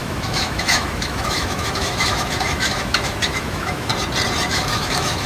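Wire whisk scraping round and round a saucepan of milk pudding (muhallebi) as it cooks, a fast run of scratchy strokes that starts about half a second in. The pudding is whisked without stopping so that it does not go lumpy as it thickens.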